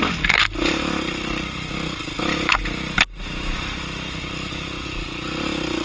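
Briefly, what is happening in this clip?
Dirt bike engine being ridden on a rough trail, its note rising and falling with the throttle again and again. About ten sharp knocks and clatters are scattered through it.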